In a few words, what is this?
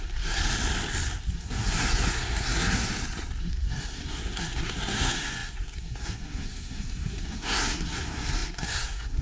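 skis on snow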